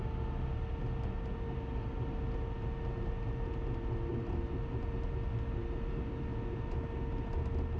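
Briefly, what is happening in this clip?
Cat D5N XL crawler dozer heard from its cab, the diesel engine running under load with a steady whine. The steel tracks clatter as the blade pushes dirt.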